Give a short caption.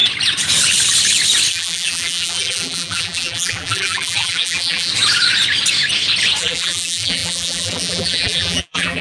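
A flock of caged budgerigars chattering continuously, a dense mix of many overlapping high chirps and warbles.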